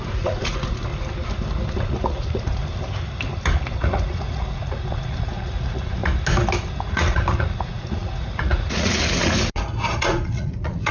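A spatula stirring thick stew in a stainless steel pot: the sauce sloshes and the spatula knocks against the pot now and then, with a few sharp knocks near the end.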